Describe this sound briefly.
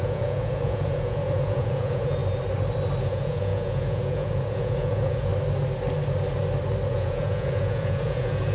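A grid of IndyCar racing engines (Honda 3.5-litre V8s) running at idle just after being started, a loud steady sound with no break.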